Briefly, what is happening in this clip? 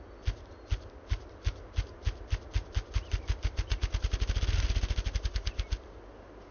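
Ruffed grouse drumming, its courtship display.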